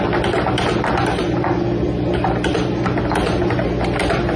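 Typing on a Milk Tea wireless keyboard with round, typewriter-style floating keycaps: a quick, irregular run of key clicks.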